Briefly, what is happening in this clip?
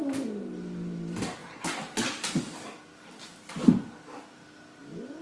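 Tortoiseshell cat letting out two long, low yowls while sparring with a dog.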